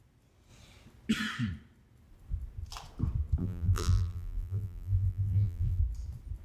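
A sudden loud burst about a second in, then handheld microphone handling noise: two sharp knocks and a run of low bumps and rumble as the microphone is lifted and carried.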